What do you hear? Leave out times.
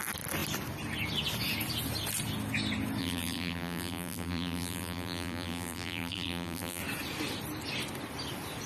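Small birds chirping in short, scattered calls over a steady low background rumble.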